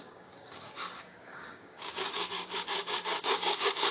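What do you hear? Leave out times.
Knife blade sawing back and forth through the wall of a paper cup.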